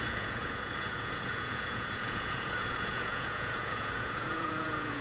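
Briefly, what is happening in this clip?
Motorcycle engine running steadily during a ride, with a constant hum and road noise.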